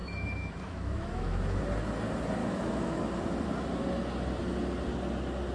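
Hidromek 102 S backhoe loader's diesel engine running, its reversing alarm giving one last beep in the first second and then falling silent. The engine grows louder about a second in and then runs steadily.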